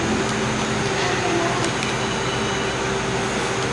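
Indoor shopping-mall ambience: a steady hum and hiss, like ventilation, with faint background voices and a few soft handling clicks.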